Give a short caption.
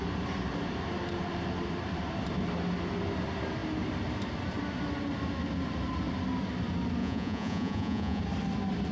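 Interior of an Alstom Citadis Spirit light-rail car on Ottawa's O-Train Confederation Line running between stations: a steady rumble of wheels on rail with an electric motor whine.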